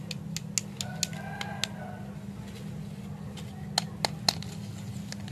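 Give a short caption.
Stick lollipops and their paper wrappers being handled and set down.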